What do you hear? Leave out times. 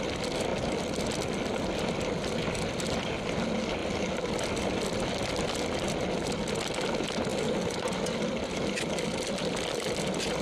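Steady rattle and rumble of a cyclocross bike ridden fast over grass and dirt, heard close through a camera mounted on the bike, with occasional sharp knocks from bumps.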